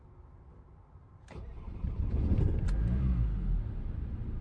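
Ford Transit 2.4 TDCi four-cylinder diesel starting: a click about one and a half seconds in, then the engine cranks and fires, its revs flaring up and dropping back before it settles into a steady idle.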